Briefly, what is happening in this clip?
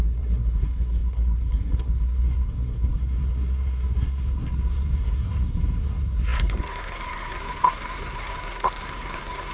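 Vintage split-window VW bus's air-cooled flat-four engine and road noise while driving up a dirt mountain trail, a steady low rumble.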